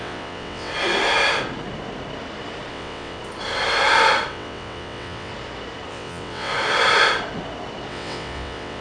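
A man's breaths of exertion, loud and rushing, one with each dumbbell front raise: four of them, about three seconds apart.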